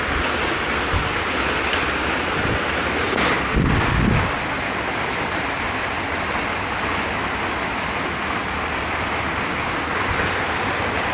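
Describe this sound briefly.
Small waterfall cascading over rocks: a steady rushing hiss of falling water.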